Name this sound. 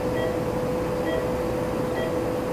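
patient monitor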